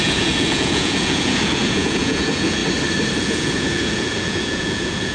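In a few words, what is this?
freight train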